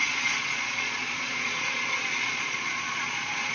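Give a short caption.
Homemade bandsaw mill running steadily without cutting: a continuous machine whine with a constant high tone over a rushing hiss.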